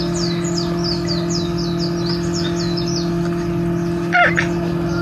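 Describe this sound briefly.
Coturnix quail chicks peeping.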